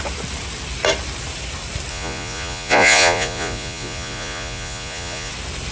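Food sizzling faintly on a Blackstone flat-top griddle. There is one sharp tap about half a second in and a brief scrape about two and a half seconds in.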